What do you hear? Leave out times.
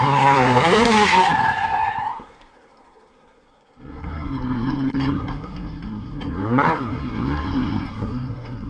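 Skoda Fabia rally car's turbocharged four-cylinder engine at high revs, heard from inside the cockpit, its pitch dipping briefly at each gear change.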